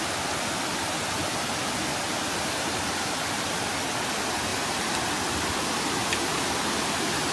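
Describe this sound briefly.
Rocky mountain brook rushing steadily over boulders and small cascades.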